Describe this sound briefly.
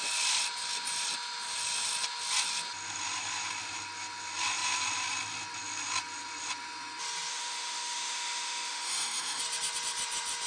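A turning tool cutting a spinning segmented plywood-and-walnut bowl on a wood lathe.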